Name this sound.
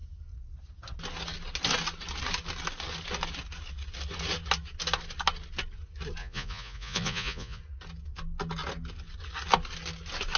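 scraping clay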